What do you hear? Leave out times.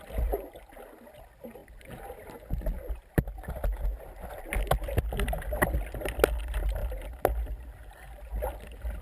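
Sea water sloshing and gurgling around a speargun-mounted camera held just under the surface, with a low rumble and irregular splashes and knocks.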